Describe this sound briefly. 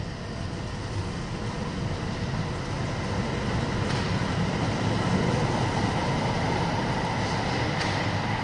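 Tyne and Wear Metrocar pulling out of an underground platform.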